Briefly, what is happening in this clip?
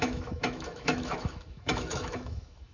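A ratchet clicking rapidly in three long bursts, with scattered single clicks and knocks in the pauses between.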